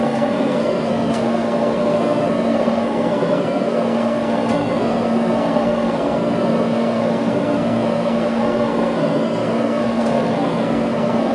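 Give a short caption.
Steady machine hum, like a fan or appliance motor running: a constant drone with a few fixed pitches over a light hiss.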